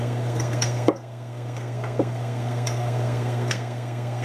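A steady low hum from a running kitchen appliance motor, with a few light clicks and clinks of spice containers and utensils being handled. The sharpest knock comes about a second in.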